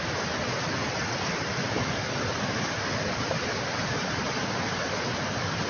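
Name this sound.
floodwater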